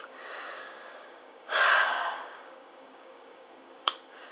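A woman's breathy reaction to a bad-tasting chip: a soft breath, then a loud sharp exhale about two seconds in, and a short click near the end.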